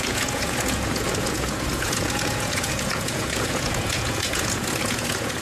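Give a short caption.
Campfire crackling: a steady faint hiss of burning wood with scattered sharp pops and snaps.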